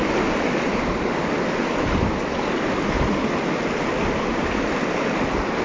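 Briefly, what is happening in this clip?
Steady rush of a shallow, rocky river riffle flowing over ledges and stones, with wind rumbling irregularly on the microphone.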